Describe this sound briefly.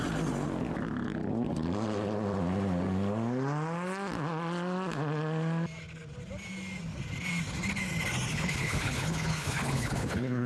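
Rally cars at full race pace passing one after another, engines revving up and dropping back repeatedly through gear changes, in several short clips edited together, each ending in a sudden cut.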